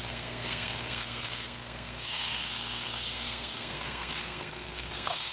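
Seasoned fish fillets sizzling in a hot nonstick frying pan over medium-high heat, with a slotted spatula scraping as the fillets are flipped. The sizzle jumps louder about two seconds in and again about five seconds in, as fillets are turned over onto the pan.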